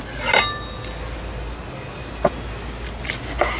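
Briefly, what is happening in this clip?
Cooking sounds on a wooden cutting board.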